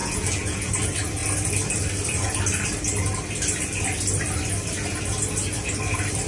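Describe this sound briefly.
Aquarium water trickling and bubbling steadily from the tank's filter, over a low steady hum.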